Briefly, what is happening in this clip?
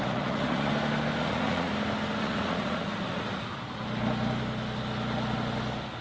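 Off-road competition truck's diesel engine revving hard, its pitch rising and falling again and again.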